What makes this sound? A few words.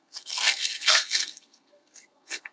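fabric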